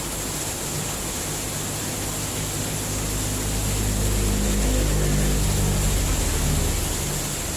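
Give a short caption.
Steady hiss.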